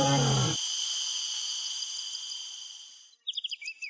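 A male lion roaring at night, one call about a second long that falls in pitch, over a steady high chirring of night insects. The insects fade out about three seconds in, and a bird then calls in a quick series of short falling notes near the end.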